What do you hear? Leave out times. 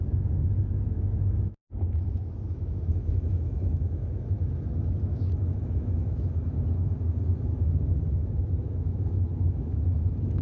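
Steady low rumble of engine and road noise inside the cabin of a moving vehicle.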